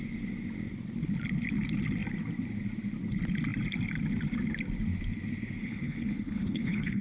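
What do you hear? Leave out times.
Scuba diver breathing underwater through a regulator.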